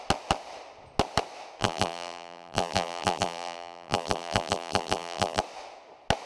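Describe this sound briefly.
Rapid pistol fire from a compensated STI .38 Super Open-class race gun.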